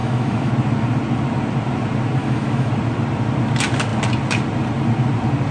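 Steady low machine hum throughout, with a quick run of four light clicks about three and a half seconds in.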